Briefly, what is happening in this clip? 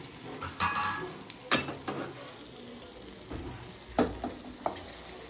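Steel ladle stirring and scraping a small aluminium pan of tomato-spice tadka for sambar.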